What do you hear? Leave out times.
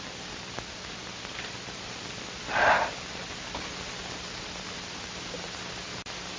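Steady hiss and faint low hum of an old broadcast recording.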